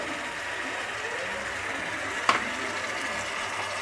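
Potatoes, onions and ginger-garlic paste sizzling steadily in hot oil in a nonstick frying pan as a silicone spatula stirs them, with one sharp tap about halfway through.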